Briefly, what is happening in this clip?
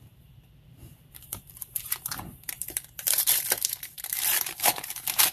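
Foil wrapper of a Topps Chrome baseball card pack being torn open and crinkled.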